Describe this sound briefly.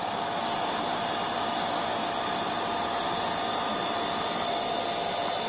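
A loud, steady rushing noise with a constant mid-pitched whine in it, like a blower running.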